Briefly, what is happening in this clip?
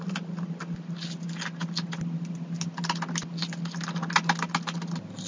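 Close-miked chewing of Greek yogurt with crunchy granola: a dense, irregular run of small crisp crunches.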